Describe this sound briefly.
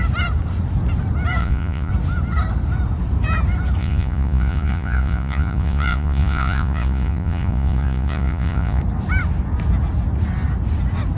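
A large flock of white geese honking, with many short calls overlapping throughout, over a steady low rumble.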